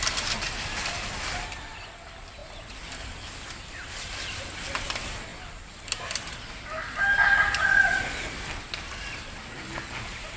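A rooster crows once, about a second long, around two-thirds of the way through. Throughout, bean vines rustle and stems snap as flat beans are picked by hand from a bamboo trellis.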